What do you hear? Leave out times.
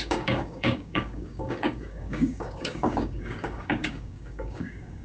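Wooden spoons and chopsticks tapping and scraping against ceramic bowls while two people eat: many light, irregular clicks.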